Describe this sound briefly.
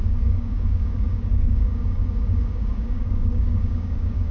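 Steady low rumble of an Acura car driving, heard from inside the cabin: engine and road noise, with a few faint steady tones above it.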